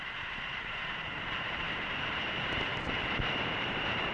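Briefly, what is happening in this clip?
Steady rushing hiss of compressed air blowing out through a 1/20-scale Avrocar hovering model's peripheral jet, fed by a hose.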